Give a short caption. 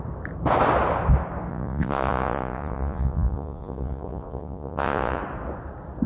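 Distant gunshots echoing across the city.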